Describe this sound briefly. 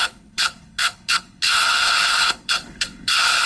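Electric buzz of a homemade fish-shocker's vibrating platina contact points interrupting the battery current to the coil.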